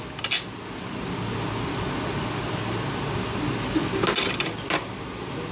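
Light metallic clicks and taps, about four (two near the start and two past the middle), over a steady low hum, as a soldering iron and fingers work the SIM-slot pads and metal frame of an opened LG Optimus 7 board while old solder is cleared off.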